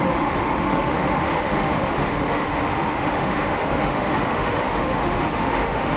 Av. Louis Aragon, Villejuif, France - Tube
Waiting in the tube
France métropolitaine, France